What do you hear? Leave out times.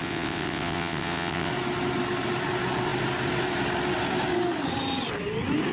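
JCB backhoe loader's diesel engine working under load as the front bucket pushes earth.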